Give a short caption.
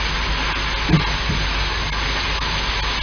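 Diced carrots, mushrooms and bell peppers sizzling steadily in a frying pan as they are stirred with a spatula, which knocks against the pan a couple of times.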